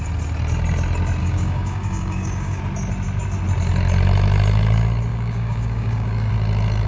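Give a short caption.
HMT 5911 tractor's diesel engine working at full power while hauling a trailer loaded with soil.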